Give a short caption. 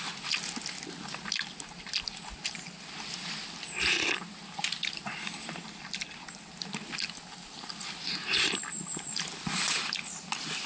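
A person chewing short rib meat and rice: irregular sharp clicks and smacks of the mouth, with a few louder bursts scattered through.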